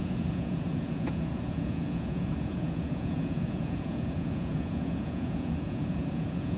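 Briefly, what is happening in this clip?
Steady in-flight cabin noise of an Airbus A380, a constant low rumble of engines and airflow heard from a window seat over the wing.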